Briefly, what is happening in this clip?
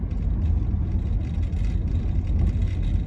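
Car travelling at speed on an expressway: a steady low rumble of tyres and engine.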